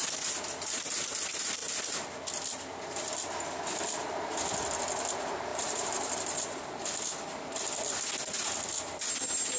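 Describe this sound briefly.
Relays and crossbar switches of a Western Electric No. 5 crossbar telephone switch clicking and clattering in dense, irregular bursts as the switch works. The switch is throwing a lot of marker advances, and the volunteers guess it just needs to wake up after being shut off.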